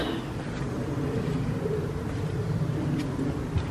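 A steady low rumble of outdoor background noise, with a few faint ticks in the second half.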